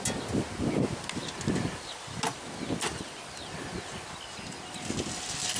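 Corn seed being loaded into a Monosem planter's plastic seed hoppers from a bucket: a few sharp knocks of hopper lid and bucket, then a hiss of seed pouring near the end.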